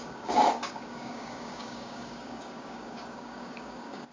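A short, loud slurp from a bowl held to the mouth about half a second in, then steady room noise with a faint low hum.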